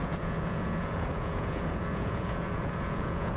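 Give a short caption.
Small fishing boat's engine running steadily at cruising speed, an even hum over the rush of wind and water, with wind buffeting the microphone.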